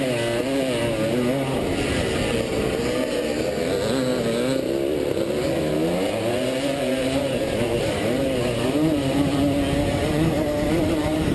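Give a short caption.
1977 SWM 250RS two-stroke motocross engine ridden hard, its pitch climbing and dropping again and again as the rider opens and shuts the throttle and shifts through the gears.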